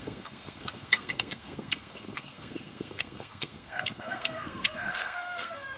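Sharp clicks and slurps of a man sucking cooked snails out of their shells and chewing. A rooster crows once, a little past halfway through.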